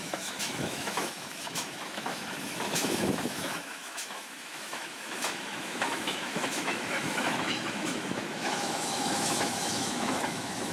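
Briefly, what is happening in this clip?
GWR 5101 class 2-6-2T tank engine No. 4110 hauling a short goods train of wagons past, with steam hissing and the wheels clicking and clanking over the rail joints in a continuous rattling rumble.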